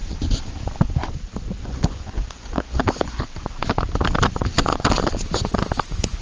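Irregular clicks, knocks and rubbing from a webcam being handled and moved about, thickest about three and a half to four and a half seconds in.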